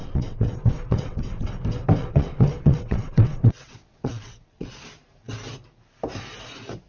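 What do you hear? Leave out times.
A fast run of loud, dull thuds as molding sand is rammed into a wooden foundry flask with a metal-headed rammer.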